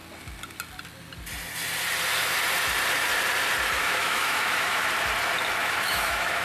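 Vegetable stock marinade poured into a hot pan of butter-seared king oyster mushrooms, which sizzles loudly and steadily from about one and a half seconds in. Light crackling of the butter frying comes before it.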